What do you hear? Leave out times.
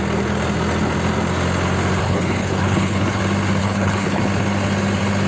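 New Holland 3630 Super Plus tractor's three-cylinder diesel engine with inline injection pump, running under way.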